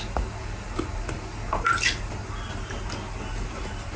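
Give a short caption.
Small drips and light splashes of water in a plastic bath basin as a baby monkey is floated and moved gently in it: a few short, scattered plinks.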